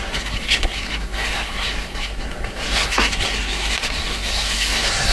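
Sheets of printed paper rustling faintly as they are handled, with a few light crackles.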